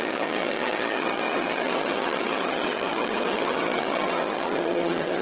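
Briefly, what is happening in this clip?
High electric whine of the hydraulic pumps and drive motors on radio-controlled scale excavators (a Liebherr 926 compact model among them) as they dig and load soil into a tipper trailer.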